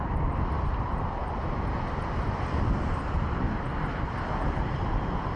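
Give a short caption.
Wind buffeting an action camera's microphone on a moving bicycle, a constant low rumble.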